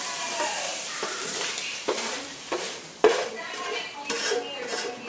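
Haddock sizzling as it fries in a pan, with a utensil scraping and clinking against the pan several times; the sharpest knock comes a little past the middle.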